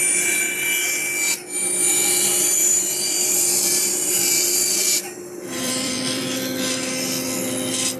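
Bandsaw running and ripping a strip of African blackwood, with a steady machine hum under the cut. About five and a half seconds in it gives way to a benchtop jointer running as the board is fed across its bed, a different steady hum.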